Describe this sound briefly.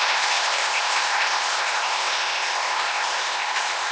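Indoor bike trainer whirring steadily as a fixed-gear track bike is pedalled at a constant pace.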